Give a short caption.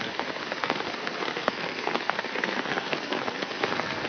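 Heavy rain falling steadily, a dense, even patter of drops.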